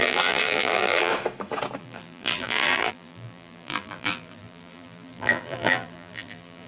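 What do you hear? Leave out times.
Velcro tearing apart as a plastic toy knife cuts through a toy bread loaf, about four long rips in the first two-thirds.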